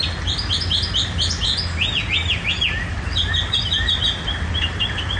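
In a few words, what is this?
birds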